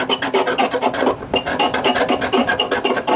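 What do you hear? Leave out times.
A 1940s Chevrolet truck's gas straight-six being spun over during a check for ignition spark.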